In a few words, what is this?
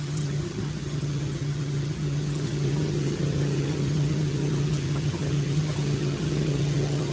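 engine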